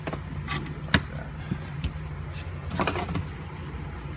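Scattered metal clicks and scrapes of a thin hand tool working at a bushing's steel sleeve inside a cast control arm, nibbling the cut through the sleeve. There is one sharper knock about a second in and a short cluster of scrapes near three seconds.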